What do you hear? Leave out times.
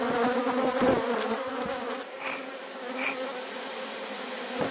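A colony of honeybees buzzing around open hive frames.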